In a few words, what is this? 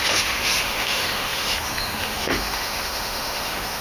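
fishing pole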